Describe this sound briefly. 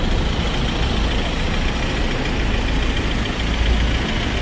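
Vehicle engine idling with a steady low rumble, over general outdoor street noise.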